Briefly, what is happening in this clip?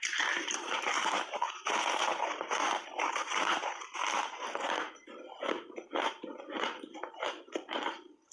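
Close-miked crunching and chewing of matcha-powder-coated ice chunks: the ice cracking and grinding between the teeth in dense, crackly crunches.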